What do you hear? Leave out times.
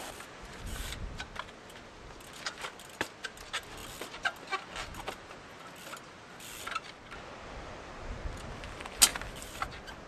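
Onza Limey IV trials bicycle hopping on boulders.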